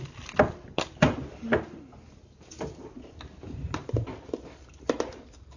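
Scattered sharp clicks and knocks of small objects being handled on a table, with brief faint bits of children's voices.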